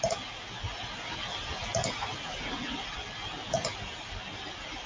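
Three quick double clicks of a computer mouse, about a second and a half to two seconds apart, faint over quiet room tone.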